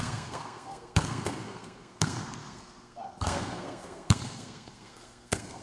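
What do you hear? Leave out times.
Basketball bouncing and being shot in a large echoing gym.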